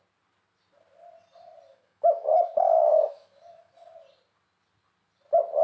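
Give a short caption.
Spotted dove (tekukur) cooing.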